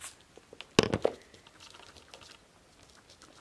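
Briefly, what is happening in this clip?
Guinea pigs' feet pattering and clicking on a wooden floor.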